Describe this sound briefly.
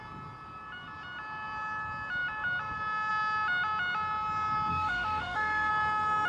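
Two-tone siren of an Italian fire brigade Mercedes-Benz Actros 1841 fire engine, alternating between two pitches and growing louder as the truck approaches.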